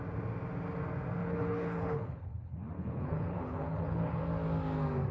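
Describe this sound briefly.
Drag race car engine at full throttle.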